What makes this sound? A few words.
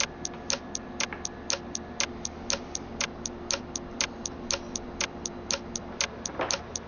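clock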